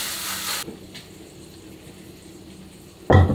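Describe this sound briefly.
Food sizzling in a frying pan as it is stir-fried to cook off the alcohol.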